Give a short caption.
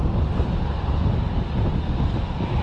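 Wind rushing over the microphone of a Yamaha NMAX scooter while it is ridden along a road, with the scooter's running engine underneath.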